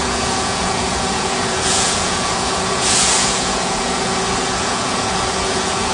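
Steady mechanical hum with a few fixed tones, like a fan or air conditioner running, broken by two short bursts of hiss about one and a half and three seconds in.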